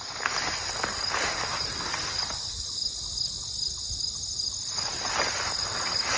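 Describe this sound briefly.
Crickets trilling steadily in a meadow, a continuous high-pitched chorus.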